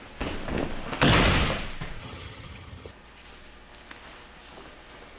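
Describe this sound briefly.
A sumi gaeshi sacrifice throw landing on judo tatami mats.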